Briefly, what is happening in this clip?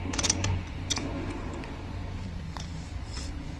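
Scattered light clicks and taps of beads being handled and picked up while threading, irregularly spaced, over a low steady hum.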